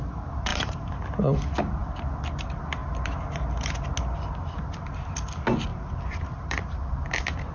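A handful of small, sharp clicks and taps, the clearest about half a second in and a few more near the end, from handling the adjustable stop slide of a cordless beading machine and a folding rule held against it.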